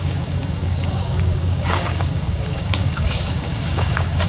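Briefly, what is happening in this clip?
Outdoor ambience: a steady low rumble with scattered light crackles and snaps, like dry leaves and twigs being stepped on or brushed through.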